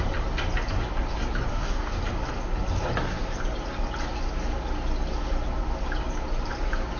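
Scattered faint clicks and ticks of a speaker's screw terminals being turned by hand to clamp speaker wire, over a steady low hum.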